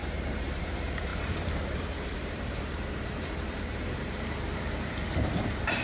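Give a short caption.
Jeep Wrangler engine running steadily at a low idle, with a few short knocks.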